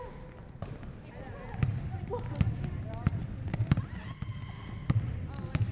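A basketball bounced on a hardwood gym floor, about half a dozen sharp, irregular bounces roughly a second apart, with players' voices and court noise behind.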